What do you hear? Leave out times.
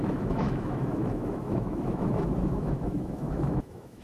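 Thunderstorm.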